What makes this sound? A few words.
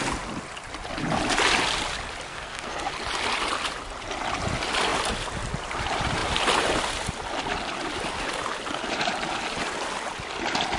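waves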